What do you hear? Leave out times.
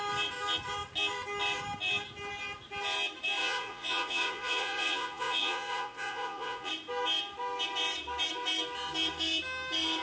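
Many car horns honking in protest from a slow column of cars, short blasts and longer held tones overlapping into a continuous din, with car engines underneath.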